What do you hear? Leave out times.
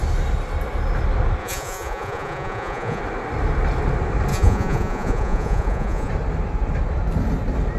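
Indian passenger train arriving, its coaches rolling past with a steady rumble of wheels on rails and a few sharp clicks.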